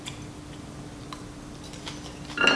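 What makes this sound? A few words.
eating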